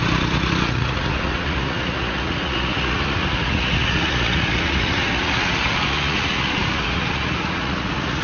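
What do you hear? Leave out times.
Steady road and engine noise from riding in a moving vehicle along a city street, with traffic around it.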